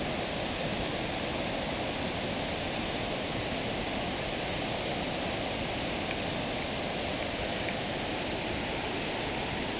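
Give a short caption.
Waterfall and white-water rapids rushing steadily over rock, a constant, even wash of water noise.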